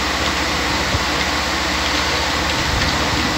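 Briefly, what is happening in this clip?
Steady hiss with a low electrical hum and a few faint clicks: the background noise of the dive's audio feed with nobody talking.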